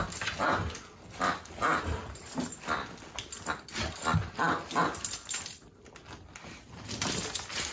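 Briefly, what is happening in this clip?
Dog playing with a plush toy, making a string of short, irregular noises as it mouths and tugs at it.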